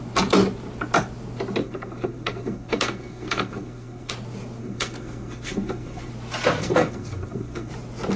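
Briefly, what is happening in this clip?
Wooden hive boxes and bar clamps being handled on a workbench during glue-up: scattered knocks and clicks of wood and clamp jaws.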